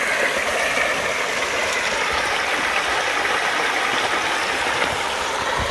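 Mountain stream running over rocks: a steady rush of water with no break.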